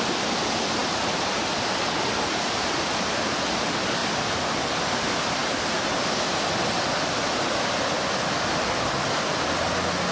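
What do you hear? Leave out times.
Flash floodwater rushing and churning in a fast, steady torrent.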